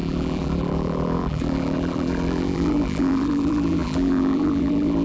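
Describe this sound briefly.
Motorcycle engine accelerating hard.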